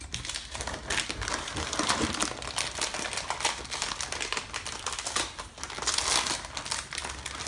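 Foil booster packs crinkling and rustling as they are handled and cut open with scissors: a dense, continuous run of crackles, loudest a little past the middle.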